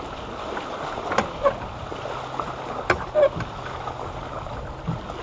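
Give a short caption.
Small waves lapping against the hull of a small fishing boat as it rocks.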